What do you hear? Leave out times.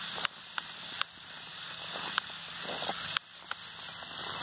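Lego Technic RC snowmobile's two buggy motors driving its tracks in repeated bursts.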